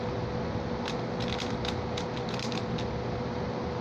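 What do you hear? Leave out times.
A Xin Lexin stickerless 3x3 speed cube being turned fast during a solve.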